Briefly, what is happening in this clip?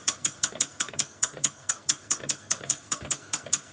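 Single-cylinder Rob Roy model vertical steam engine running on compressed air, beating out a quick, even rhythm of sharp exhaust puffs with a hiss over it.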